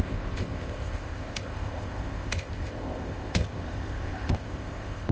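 A heavy fish-cutting knife chopping into the head of a yellow spotted trevally on a wooden block, with sharp strikes about once a second, six in all. A steady low rumble of street traffic runs underneath.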